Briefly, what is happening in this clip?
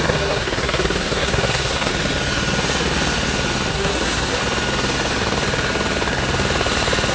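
Light helicopter running on the ground with its main rotor turning: a steady turbine whine over the rotor's low rhythmic chop.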